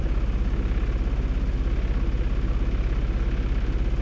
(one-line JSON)
{"title": "berlin: friedelstraße - the city, the country & me: generator", "date": "2014-07-25 01:51:00", "description": "sewer works site, generator, rattling hose clamp\nthe city, the country & me: july 25, 2014", "latitude": "52.49", "longitude": "13.43", "altitude": "46", "timezone": "Europe/Berlin"}